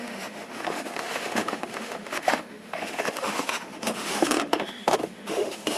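Cardboard product boxes being handled: irregular scraping and rustling with short knocks, busiest in the second half.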